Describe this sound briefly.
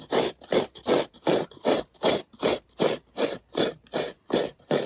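Half a coconut being grated by hand against a serrated metal coconut scraper.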